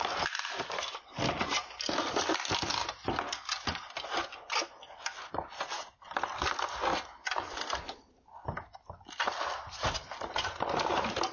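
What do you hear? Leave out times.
Plastic clicking, rattling and rustling from a Mercedes-Benz GLE LED headlight's wire harness clips and projector assembly as the harness is unclipped and the parts are worked loose by hand.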